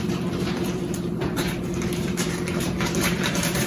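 Soft, scattered taps and rustles of hands and a small knife working garlic and herbs on a wooden cutting board, over a steady low hum.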